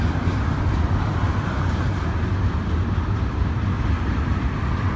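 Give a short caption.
Double-stack container cars of a freight train rolling past: a steady, continuous rumble of steel wheels on the rails with faint clicks running through it.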